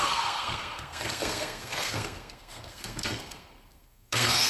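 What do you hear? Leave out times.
Circular saw with a Diablo blade cutting an aluminium road sign.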